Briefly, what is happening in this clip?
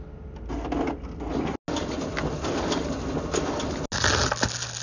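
Two short beeps from a photocopier's touchscreen as buttons are pressed, over a low machine hum. After a cut, scattered rustling and clicks.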